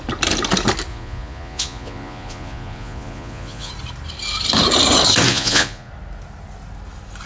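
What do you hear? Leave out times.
Toy car packaging being handled and opened.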